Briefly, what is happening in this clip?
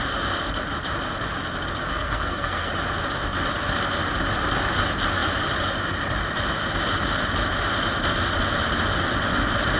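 Motorcycle riding at road speed: steady wind rush over the bike-mounted camera with the engine running underneath.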